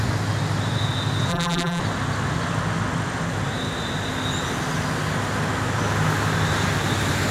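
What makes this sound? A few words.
traffic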